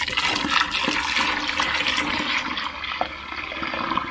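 Liquid pouring in a steady stream for about four seconds, starting suddenly and easing off near the end: strained plum juice being poured while making plum sour.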